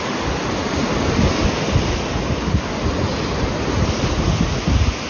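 Rough surf breaking and washing up a pebble beach, with wind buffeting the microphone in irregular low thumps.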